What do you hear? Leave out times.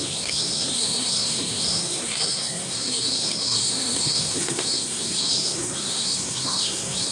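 Cicadas buzzing in chorus: a steady, high droning buzz with a slight regular pulsing.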